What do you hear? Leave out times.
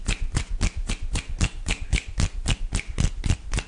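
Fast ASMR clicking made with fingers and mouth right up against a condenser microphone.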